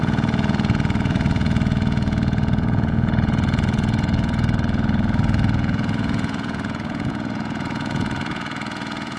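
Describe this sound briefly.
Single-cylinder diesel engine of a Kubota ZT155 walking tractor running steadily while it pulls a loaded trailer through mud.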